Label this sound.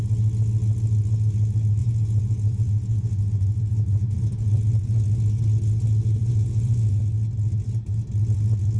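V8 engine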